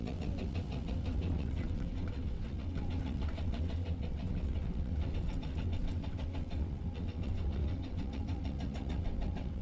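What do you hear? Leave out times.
SANY 305 excavator's diesel engine running steadily, heard from inside the operator's cab, with a fast rhythmic clatter coming and going.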